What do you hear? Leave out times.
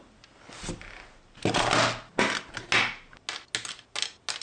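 A finished LEGO car, tweezers and a small metal tin of spare pieces handled on a tabletop: a run of clicks, taps and short scraping slides.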